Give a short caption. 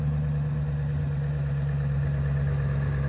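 Scania V8 truck engines on open exhaust pipes running loud as the trucks pull away, the pitch rising and falling as they rev.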